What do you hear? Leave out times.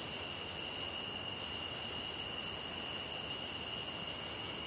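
Steady chorus of night-singing insects such as crickets: a continuous high-pitched trilling that keeps on without a break.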